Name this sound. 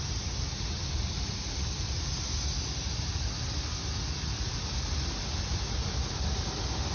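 venting hiss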